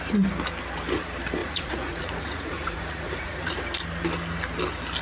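Close-up eating sounds: people chewing crispy fried food, with scattered sharp crunches and mouth clicks. A short low vocal sound comes about half a second in.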